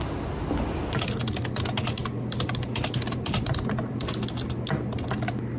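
Typing on a computer keyboard: irregular runs of key clicks that start about half a second in and stop shortly before the end, over a low steady hum.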